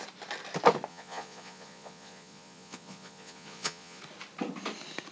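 A toy figure and its packaging being handled: scattered light clicks, taps and rustles, with a louder knock about a second in.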